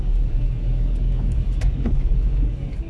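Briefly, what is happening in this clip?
Car driving on a rain-wet road, heard from inside the cabin: a steady low rumble of engine and tyres.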